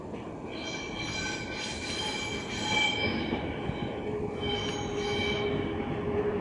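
Regional passenger train's steel wheels squealing on the rails as it rolls by, over the rumble of the running gear. The high, shrill squeal comes in two spells, a longer one starting about half a second in and a shorter one about four and a half seconds in.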